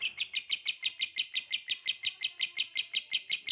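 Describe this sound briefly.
Lovebird giving its 'ngekek panjang', the long chattering trill prized in fighter lovebirds.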